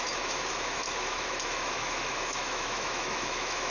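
Steady car cabin noise as the car creeps slowly along a street, with a few faint ticks.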